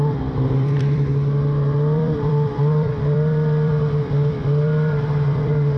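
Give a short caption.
Snowmobile engine running at a steady cruising speed.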